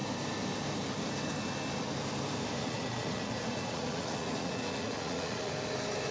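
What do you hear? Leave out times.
New Holland CX820 combine harvester running steadily while harvesting grain: a constant diesel engine hum under the even whirring of its cutting and threshing machinery.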